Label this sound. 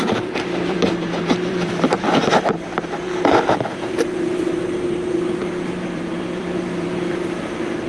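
footsteps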